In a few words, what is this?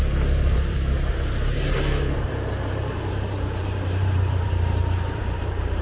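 motorcycle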